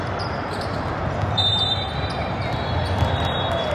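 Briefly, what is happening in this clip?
Busy sports-hall din of several volleyball games at once: balls being struck and bouncing, and distant voices, with sharp knocks scattered throughout.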